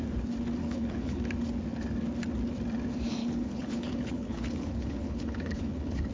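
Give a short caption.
Ride noise from a bicycle on an asphalt road, picked up by a bike-mounted action camera: a steady rumble of wind and tyres with a constant low hum, and small irregular clicks and rattles scattered through it.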